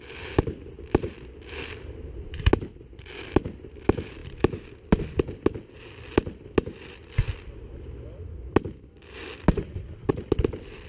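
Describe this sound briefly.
Aerial fireworks display.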